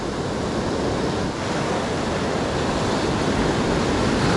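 Ocean surf breaking and washing up the beach in a steady rush of foam and water, swelling slightly louder as a wave comes in.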